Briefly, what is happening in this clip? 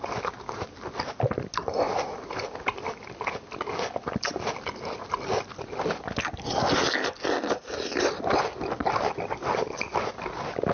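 Crunchy bites into watermelon and wet chewing.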